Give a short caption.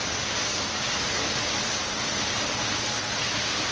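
Bizzozero Mica TC 1600 slitter-scorer with vacuum belt feeder running.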